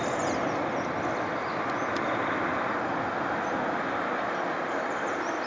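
A Boeing 777-300ER's GE90 jet engines make a steady rushing rumble as the airliner rolls out along the runway after touchdown. Small birds chirp briefly just after the start and again near the end.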